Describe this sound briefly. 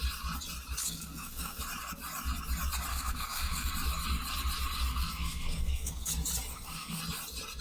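Fan brush bristles scrubbing and swishing across a wet oil-painted canvas in repeated blending strokes.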